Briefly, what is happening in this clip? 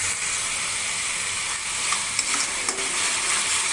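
Spice paste of onion, garlic, ginger and chilli sizzling as it fries in hot oil in a metal kadai, stirred and scraped with a spatula, with a few light ticks of the spatula against the pan.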